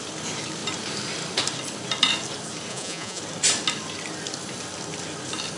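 Spatula spreading chocolate glaze over a cake and scraping against the plate, with a few sharp clicks, the loudest about three and a half seconds in, over a steady hiss.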